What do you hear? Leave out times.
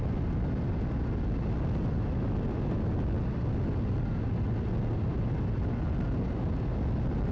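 Bajaj Pulsar N160 single-cylinder motorcycle cruising at highway speed, a steady engine drone under heavy wind rush over the helmet or body microphone.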